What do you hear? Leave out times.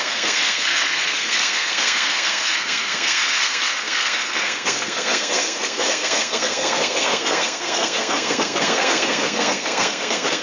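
Train running at speed, heard through an open carriage window: a steady rush of wheel-on-rail noise with rapid clicking and clattering of the wheels over the track, swelling louder a few times.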